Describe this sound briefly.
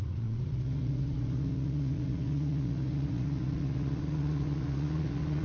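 Aston Martin V8's 5.3-litre V8 engine and exhaust, heard from behind the moving car.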